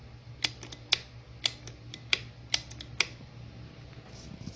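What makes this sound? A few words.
clicks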